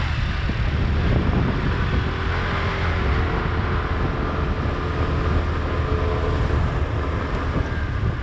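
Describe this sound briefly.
Motor scooter engine running while riding.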